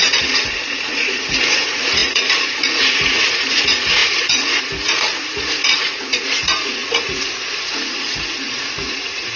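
Oil sizzling as onions, cashews, green chillies and ginger-garlic paste fry in a steel pressure cooker. A slotted spatula stirs and scrapes the pot in frequent irregular clicks.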